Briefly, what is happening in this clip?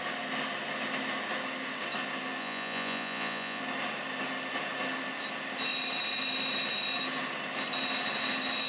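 Russian-made clone of a Cincinnati No. 2 tool and cutter grinder running with a steady hum while its wheel grinds the flutes of a worn end mill.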